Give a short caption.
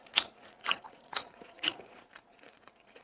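Close-miked eating sounds: crunching bites and chewing of fried katla fish with rice eaten by hand.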